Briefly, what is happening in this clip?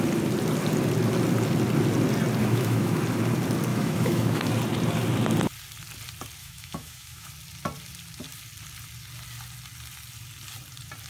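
Cabbage and mustard greens sizzling in hot oil in a nonstick wok as they are stir-fried with a spatula.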